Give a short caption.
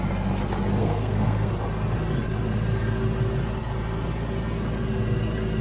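Side-by-side utility vehicle's engine running steadily as it drives along a dirt trail, a constant low hum.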